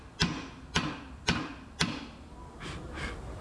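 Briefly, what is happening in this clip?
Hammer tapping a new U-joint bearing cap into a steel driveshaft yoke.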